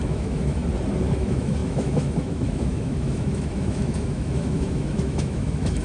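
Passenger train running, heard from inside the carriage: a steady low rumble of the moving train with the wheels clacking now and then over the rail joints.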